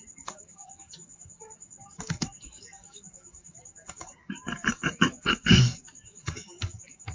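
Computer keyboard keystrokes: scattered single key presses, with a quick run of typing about four and a half seconds in.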